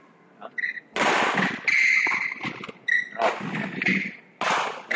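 Badminton rally: about five sharp cracks of rackets striking the shuttlecock, roughly a second apart, each ringing briefly in a large hall, with short squeaks of court shoes between the hits.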